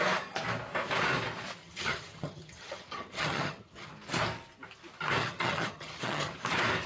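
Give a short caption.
Caminus M sheet-metal wood stove being unpacked from its carry bag and set up: irregular clanks and knocks of the metal body and legs being handled, with rustling between.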